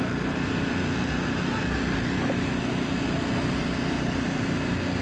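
A steady, loud, low engine drone that holds without change.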